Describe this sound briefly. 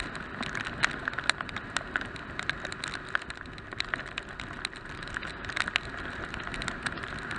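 Heavy rain: raindrops ticking irregularly against the action camera's waterproof housing, over the steady wind and road noise of a motorcycle riding on a wet road.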